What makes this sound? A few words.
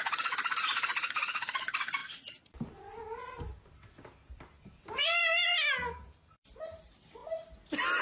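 pets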